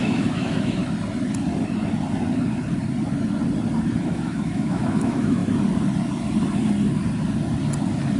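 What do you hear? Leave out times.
Steady low rumble of street traffic and running car engines.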